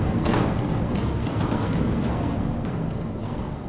schaprode: st. johanneskirche - the city, the country & me: saint johns church
confessional box rattling in draft (during storm)
the city, the country & me: march 8, 2013
Schaprode, Germany